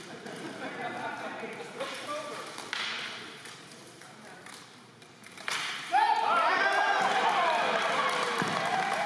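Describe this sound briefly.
Knocks and clacks of long staff weapons striking each other and armour during a fencing bout, with sharp shouts between blows.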